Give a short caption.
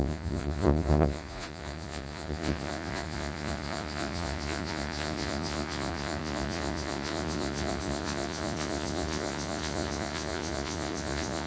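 Flat-belt transmission running steadily, with large pulleys, line shafting and belts turning and a fast, even clatter, driving a Wanderer horizontal milling machine.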